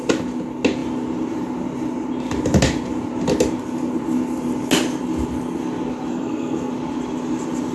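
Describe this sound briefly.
Plastic caps of KingArt mini markers clicking and markers clacking as colours are swapped.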